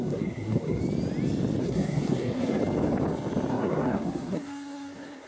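Electric Carbon Z Cessna 150 RC model plane's motor and propeller running during a low pass, with a faint rising whine. The sound cuts off abruptly near the end, and two faint steady tones follow.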